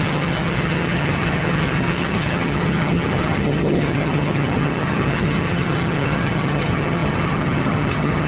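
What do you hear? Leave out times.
Steady engine drone and tyre and road noise of a vehicle driving along a paved road, heard from the vehicle itself.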